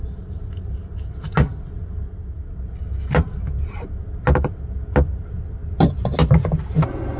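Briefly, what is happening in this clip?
Chef's knife cutting through morel mushrooms and knocking on an end-grain wooden cutting board.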